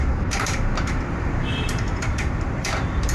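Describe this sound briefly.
Metal spanner clicking against a bolt and the steel frame at the base of a portable generator as the bolt is turned.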